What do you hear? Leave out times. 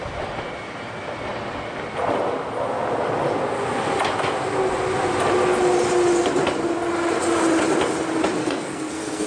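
Two-car electric commuter train approaching and passing close by on a single track.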